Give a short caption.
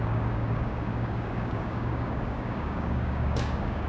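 Steady city traffic noise.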